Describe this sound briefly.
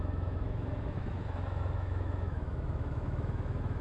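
Bajaj Dominar 400's single-cylinder engine running under way, with wind and road noise. Its note shifts a few times as the revs change.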